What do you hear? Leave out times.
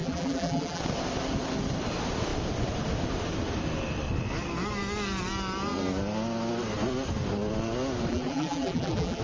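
Dirt bike engine running close by over heavy wind and ground rumble.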